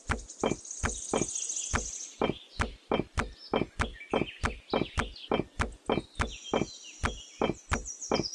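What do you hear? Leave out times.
Miniature clay bricks clacking as they are dropped one by one into a small woven bamboo basket and onto each other.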